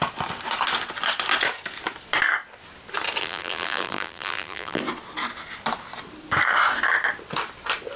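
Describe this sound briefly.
A small cardboard box and its clear plastic insert tray being handled and unpacked.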